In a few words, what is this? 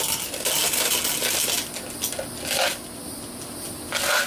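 glass gems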